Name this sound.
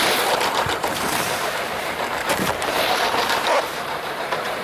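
toy train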